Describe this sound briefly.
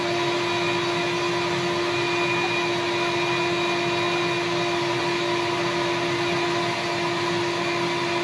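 Shop vacuum running steadily with a constant whine, its hose sucking dust and debris off a bare shower-pan floor.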